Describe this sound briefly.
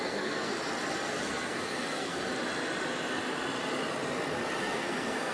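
Steady din of a busy exhibition hall, with radio-controlled scale construction vehicles running under a constant mix of background noise; no single sound stands out.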